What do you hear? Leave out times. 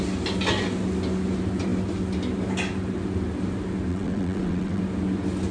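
Commercial gas wok station: a steady low drone from the burner and kitchen ventilation, with a hiss of sizzling and scattered metal clinks and scrapes of pots and utensils.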